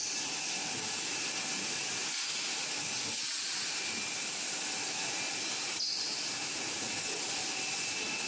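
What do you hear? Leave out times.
Blow moulding machine for feeding bottles running.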